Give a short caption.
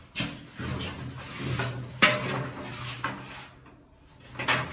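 Rubber glazing gasket being pressed into the channel of a glass door's frame, with a string of short, irregular knocks and scrapes of the frame and glass panel.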